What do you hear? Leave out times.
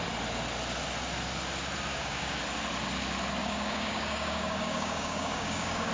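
Leyland National Mk2 bus engine running as the bus pulls away and passes, with tyre hiss on the wet road.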